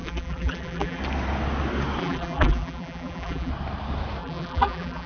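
A car running with a steady low hum, heard with a faint background hiss, and a sharp click about two and a half seconds in.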